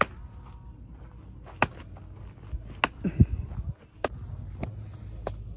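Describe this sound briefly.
A wooden stick striking a tree trunk: a series of sharp knocks, about half a dozen, coming at irregular intervals.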